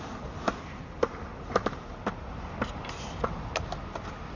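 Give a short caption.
Skateboard on pavement.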